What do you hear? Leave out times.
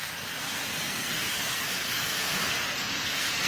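Ocean surf.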